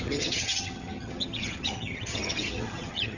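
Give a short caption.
Budgerigars chattering: a continuous stream of short chirps and warbles from several birds.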